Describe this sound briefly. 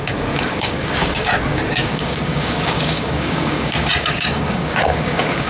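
Thin metal spatula tapping and scraping against a small plastic cup and a hard work surface while scooping out and portioning powders: a string of irregular light clicks and ticks.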